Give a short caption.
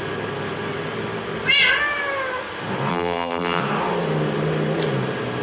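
Domestic cats facing off.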